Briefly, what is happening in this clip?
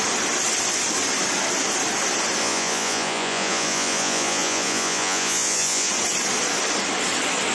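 Glass-lid hole-drilling machine running: a steady rushing hiss like spraying water, with a faint steady hum under it.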